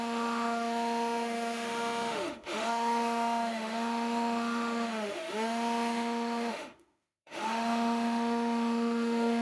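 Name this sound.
immersion blender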